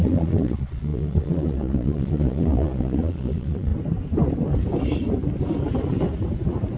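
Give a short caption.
Wind buffeting the microphone on an open ski slope.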